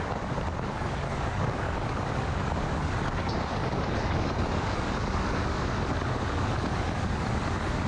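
Loud, steady wind noise on a camera microphone mounted on the outside of a Lotus Exige 430 Cup at track speed, with the car's running noise underneath.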